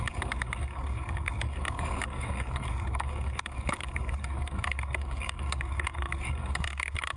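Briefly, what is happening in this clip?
Wind buffeting the microphone of an action camera on a moving bicycle, a steady low rumble, with frequent small rattles and knocks from the bike and camera mount jolting over the rough tarmac.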